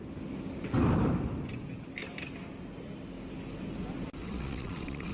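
Diesel truck engines running in and around a roll-on/roll-off ship's ramp, with one heavy thump about a second in; near the end the low engine rumble grows as the next truck begins to drive out of the ship.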